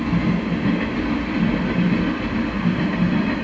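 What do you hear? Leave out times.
A train passing close by.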